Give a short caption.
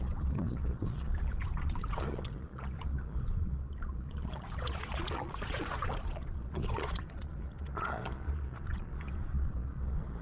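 Handling sounds at a plastic fishing kayak: irregular knocks and clatter of gear against the hull, with short splashes of water as a redfish held on a lip-grip is worked in the water and released.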